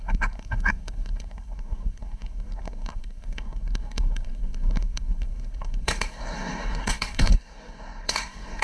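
Ducks quacking in a quick run of calls, then a volley of shotgun blasts from several hunters, about six shots fired close together in the last three seconds. Light rain ticks on the microphone in between.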